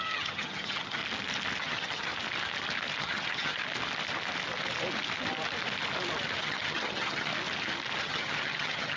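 Footsteps of a large group of runners jogging past on a gritty asphalt path, a dense patter of shoe strikes that thickens and grows louder as the pack comes closer, with scattered voices among them. A brief high-pitched tone sounds at the very start.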